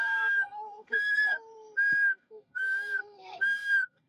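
Car warning chime: five steady, even beeps about a second apart, all at one pitch.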